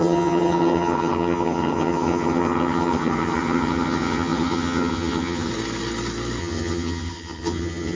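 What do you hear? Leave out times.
InSinkErator garbage disposal switched on with tap water running into it, flushing debris off its grinding blades.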